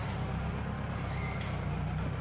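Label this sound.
tractor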